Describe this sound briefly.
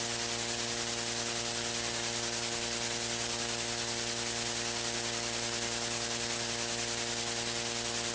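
Steady electrical mains hum, several buzzing tones stacked together, with a constant hiss over it and no other sound.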